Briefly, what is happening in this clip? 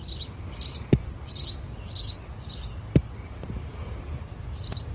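House sparrow chirping.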